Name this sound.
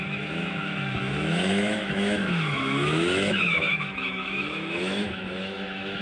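car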